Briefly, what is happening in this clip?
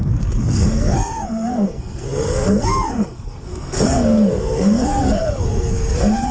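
FPV freestyle quadcopter's four brushless motors and props whining over a heavy low wind rumble.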